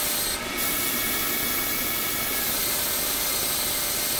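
Small CNC lathe turning an aluminium velocity stack: a steady hiss from the coolant spray mister over a faint, even whine from the spindle and cut. A brief sharper hiss comes just over half a second in.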